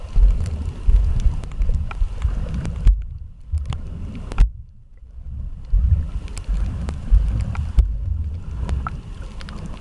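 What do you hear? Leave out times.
Muffled underwater sound through a camera's waterproof housing: an uneven low rumbling and thumping of water against the housing, with scattered faint clicks.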